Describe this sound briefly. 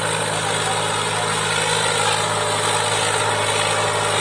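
Sonalika DI 47 RX tractor's diesel engine running steadily under load as it hauls a heavily loaded trailer through sand. The engine note wavers.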